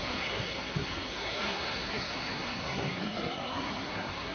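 Vibratory stress relief exciter, an electric vibrator motor clamped to a large welded steel ring, running steadily at about 3,130 r/min to shake the workpiece during stress-relief treatment. The sound is a steady mechanical noise with a few faint high tones held throughout.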